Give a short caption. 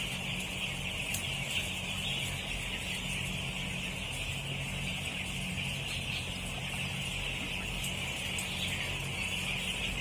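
A large flock of 12-day-old broiler chicks peeping without pause in a dense, steady chorus, over the low, even hum of the poultry house's exhaust fans.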